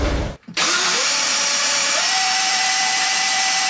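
Countertop blender motor running as it blends soaked flaxseed with water into a milky drink. It starts about a second in, its whine rising as it speeds up and stepping up to a higher, steady pitch about two seconds in.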